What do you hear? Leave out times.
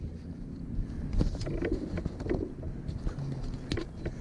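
Water splashing as a hooked bass is fought to the side of a small boat and scooped into a landing net.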